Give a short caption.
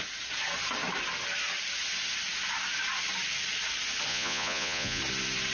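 Pancetta, onion and garlic sizzling in olive oil in a metal frying pan, stirred with metal tongs that clink against the pan now and then, as the pancetta's fat renders out.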